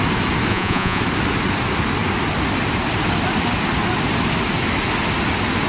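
Steady rushing noise of surf breaking on a sandy beach, even and unbroken.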